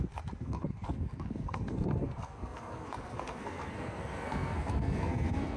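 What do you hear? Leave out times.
Horses' hooves clip-clopping at a walk on a dirt track, a steady run of hoof strikes.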